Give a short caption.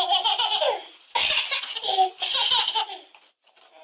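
A toddler belly-laughing in three long bursts of high-pitched giggles, with short pauses between.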